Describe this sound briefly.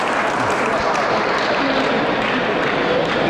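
Gala audience applauding steadily.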